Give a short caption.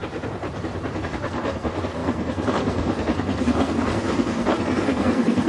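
A steam train running on the Isle of Man's narrow-gauge railway.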